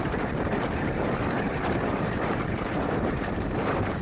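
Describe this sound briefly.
Steady rush of wind and running noise from a moving train close behind class A4 steam locomotive 60007, with no distinct exhaust beat or whistle.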